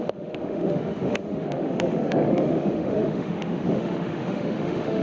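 Wind buffeting a phone's microphone over the splash and wash of shallow sea surf as someone wades through it, a steady rushing noise broken by a few sharp ticks.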